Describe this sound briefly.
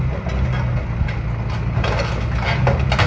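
Truck engine running steadily to work a truck-mounted grapple crane, with scrap metal from a dismantled old ZIL fire engine clanking and scraping now and then as the grapple picks it up and drops it into a container.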